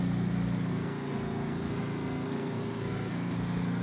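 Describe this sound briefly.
Norwood portable band sawmill cutting a black walnut log: its engine runs under load, its pitch wavering, with the steady hiss of the band blade in the wood.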